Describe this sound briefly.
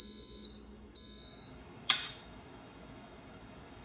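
Instant Pot electric pressure cooker's control panel beeping as its buttons are pressed.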